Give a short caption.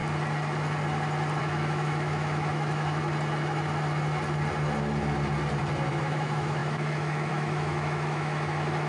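Manual lathe running steadily: its motor and drive give a constant hum with a mechanical whirr, as a cutting tool turns down a small metal rod into a firing pin.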